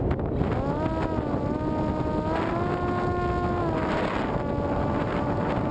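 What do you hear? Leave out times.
Model airplane's motor heard from an onboard camera over wind rush.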